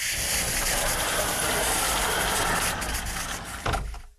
20180225 Sliding door
door, recording